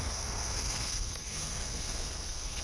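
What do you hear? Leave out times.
A vehicle driving with a steady rough rumble and crunching: the tow vehicle pulling the stuck tractor out of soft ground.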